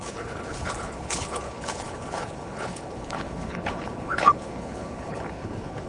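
Footsteps of a person and a leashed dog walking over a leaf-strewn dirt path, a run of small irregular clicks and rustles. A brief high squeak about four and a half seconds in.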